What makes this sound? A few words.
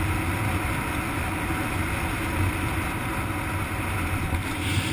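wind noise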